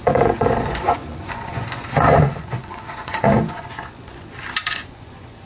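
A hard plastic 3D-printed figure being handled and turned over on a desk, giving several sharp knocks and scrapes.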